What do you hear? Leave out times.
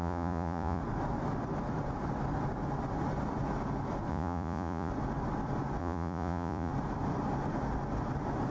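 Steady engine and road noise heard inside the cabin of a moving vehicle at cruising speed, with a constant low hum under it.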